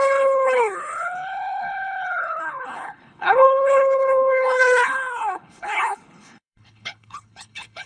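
Husky puppy howling: three long howls, the first and third held level and then falling away, the middle one rising and falling, followed by two short wavering yips. About six and a half seconds in, these give way to a faint run of short squeaky yips over a low hum.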